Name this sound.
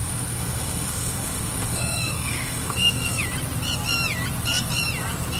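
bird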